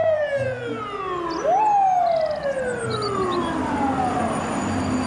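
Fire ladder truck's siren wailing: a tone that falls slowly, sweeps sharply back up about one and a half seconds in, then slides down again, over a steady low vehicle rumble.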